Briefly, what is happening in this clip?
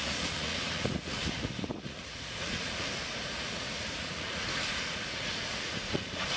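Freight train wagons rolling away over the rails: a steady running noise with scattered knocks of wheels over rail joints, fading as the tail of the train recedes.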